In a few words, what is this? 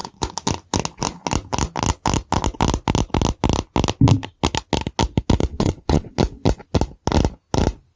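hands on microphone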